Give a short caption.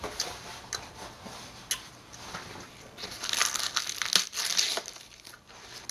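Close-up chewing, biting and crunching of food, mixed with rustling of wrapper paper and small clicks.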